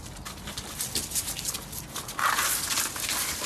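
Border collie puppies scuffling and play-fighting in dry leaves on paving: a run of crackles and rustles from paws and leaves, getting busier and louder about two and a half seconds in.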